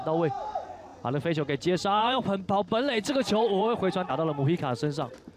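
Broadcast commentary: a man talking rapidly, his pitch swinging widely, with a brief pause about half a second in.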